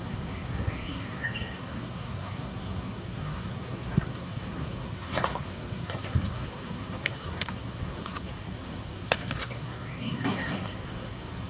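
Water splashing and sloshing as two long-tailed macaques wrestle in shallow muddy water: several short splashes from about three and a half seconds in, over a steady low rumble.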